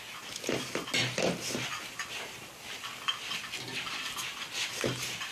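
A few light knocks and clatters of kitchenware being handled and set down, spaced irregularly with quiet between them; the loudest come together about one and a half seconds in.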